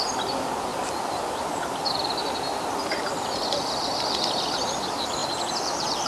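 Small birds singing: high, quick chirps, then a long run of rapid repeated trilling notes from about three seconds in, over a faint steady outdoor background noise.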